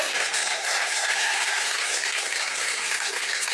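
Audience applauding, with steady, dense clapping throughout.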